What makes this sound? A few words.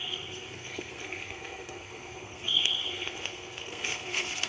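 animal call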